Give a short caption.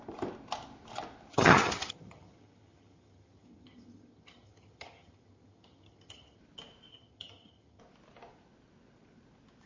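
Small clicks and taps of a screwdriver turning screws out of an ebike display's plastic mounting bracket, with three louder knocks among them.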